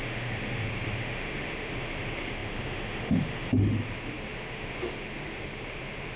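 Steady workshop background hum, with two sharp knocks about halfway through, the second the louder, and a lighter click near the end: parts or tools knocking as a mechanic works in the stripped front end of a car.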